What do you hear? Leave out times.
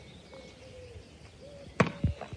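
A small ball knocking off a wall and into goalkeeper gloves in a catching drill.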